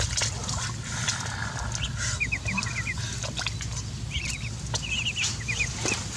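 Young ducklings peeping in quick runs of short high notes, several bursts of them, with scattered clicks and rustles.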